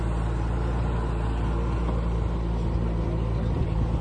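Go-kart's small engine running steadily while the kart drives across bumpy grass, a constant low drone with a little unevenness near the end.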